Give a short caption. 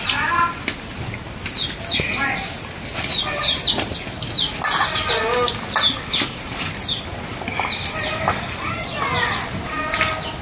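Chickens clucking and chirping faintly, with many short high falling chirps scattered throughout and a few sharp clicks.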